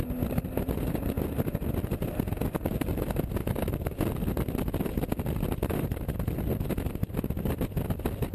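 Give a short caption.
Car engine under way on a track lap, heard through a dashboard camera inside the cabin, over heavy road and wind rumble. Its pitch sags.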